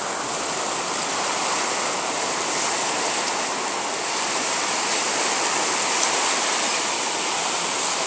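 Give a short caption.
Small surf breaking and washing up a sandy beach.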